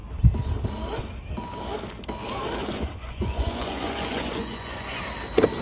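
Electric motor and gearing of a 1/10-scale RC crawler whining steadily as the truck crawls over rock and gravel, with a sharp knock about five seconds in.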